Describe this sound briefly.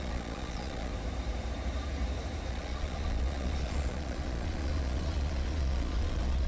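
Steady outdoor background noise with no clear single event.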